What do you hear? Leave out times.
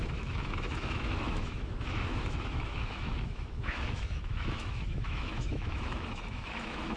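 Wind buffeting a GoPro action camera's microphone during a fast mountain-bike descent on a dirt trail, mixed with tyre noise and scattered knocks and rattles from the bike over bumps.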